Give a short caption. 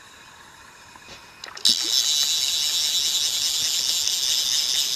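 Fishing reel clicking.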